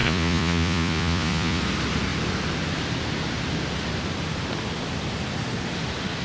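River water rushing through a rocky gorge: a steady, even hiss that grows slightly fainter.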